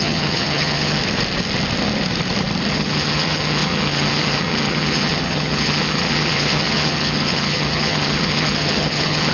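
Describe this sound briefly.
Open-wheel dirt-track race car's engine running hard at racing speed, a loud steady drone heard from an onboard camera, mixed with wind and track noise.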